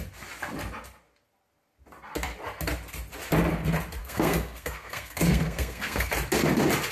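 A dog playing wildly with a towel on carpet: scuffling, thumps and towel rustling, with several short low dog vocal noises in the second half. The sound drops out briefly about a second in.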